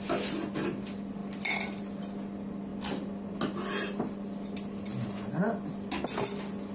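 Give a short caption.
Kitchen utensils and a glass bowl clinking and knocking on a plastic cutting board: scattered clatters.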